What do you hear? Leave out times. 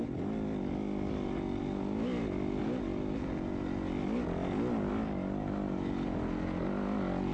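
Yamaha YZ450F dirt bike's 450 cc single-cylinder four-stroke engine running hard off-road. The revs keep rising and falling with the throttle throughout.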